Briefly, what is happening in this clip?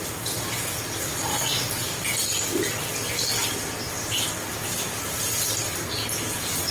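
Water from a handheld shower sprayer running over hair and into a shampoo basin during a hair rinse. A steady spray with irregular splashes and drips.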